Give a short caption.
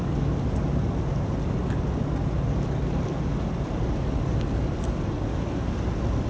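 Steady low engine drone of a boat under way, with water washing along the hull and wind buffeting the microphone.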